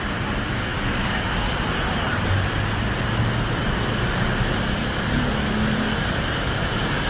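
Steady city street traffic noise: passing cars and engines making a continuous low hum.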